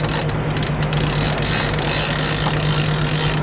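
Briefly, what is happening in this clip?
Charter fishing boat's engine running steadily, a low even hum under a wash of wind and water noise.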